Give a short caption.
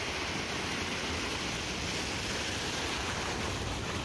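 Ocean surf breaking and washing up the beach: a steady, loud rush of water, with wind buffeting the microphone.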